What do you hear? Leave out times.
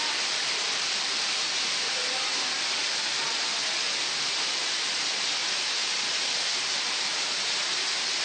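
Rainwater gushing from several roof drain spouts in heavy streams and splashing onto the ground below: a steady, even roar of falling water, the drains carrying off a downpour.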